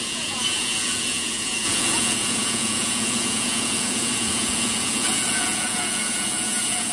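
Large sawmill band saw running steadily, its blade cutting through timber: an even hiss over a low hum.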